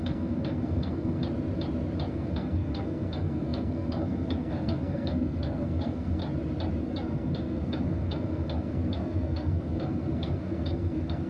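Vevor Chinese diesel heater running: a steady low rumble from its combustion blower and burner, with the fuel dosing pump ticking evenly about two to three times a second.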